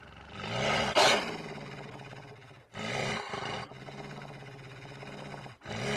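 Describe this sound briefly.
Wolf growling and snarling: a long series of harsh, rasping growls, some loud, with short breaks between them.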